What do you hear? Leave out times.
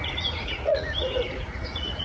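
Common cuckoo calling its two-note 'cuck-oo', the first note short and higher.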